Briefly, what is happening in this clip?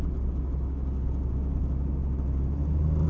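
Car engine and road noise heard from inside the cabin while driving.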